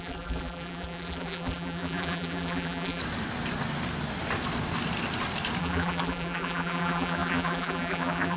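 Light rain falling, a steady hiss with scattered small drop ticks. A faint low hum comes in about halfway through.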